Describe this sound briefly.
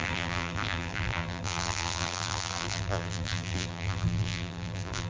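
Crisp biscuits snapping and crumbling as they are broken into pieces by hand, an irregular run of small sharp cracks and crumbly crackling.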